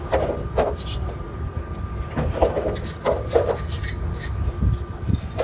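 Hands rubbing and scraping gray paste on small metal oil-filter end caps: a series of short scrapes, some with a light metallic rasp. A steady low hum and a faint steady whine run underneath.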